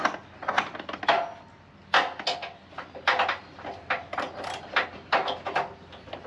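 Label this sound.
ratchet spanner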